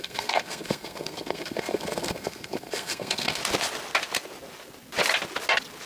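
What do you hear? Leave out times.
Insulated wires being handled and routed inside an electrical distribution board: rustling of wire insulation with scattered sharp clicks and ticks, a few of them louder.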